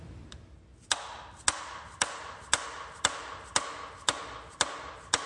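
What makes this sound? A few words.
metal knocking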